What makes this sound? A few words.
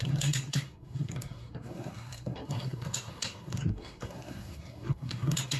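pipe threader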